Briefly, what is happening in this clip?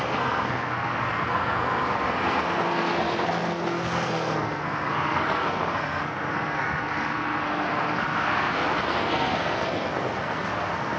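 Dense high-speed motorway traffic: a continuous rush of tyres and engines that swells and eases as cars pass.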